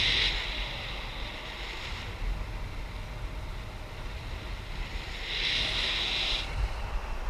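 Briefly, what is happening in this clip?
Airflow rushing over the camera microphone of a paraglider in flight: a steady low buffeting rumble with a hiss above it that swells several times in gusts.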